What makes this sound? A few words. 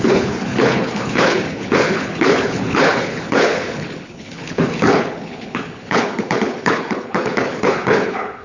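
foam noodles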